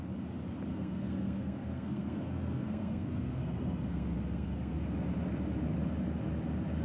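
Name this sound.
engine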